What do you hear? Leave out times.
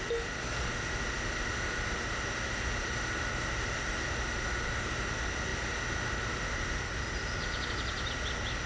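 Small electric pump motor of a miniature home-made petrol pump running steadily, a constant noise with an even high whine, while it dispenses into a toy tractor.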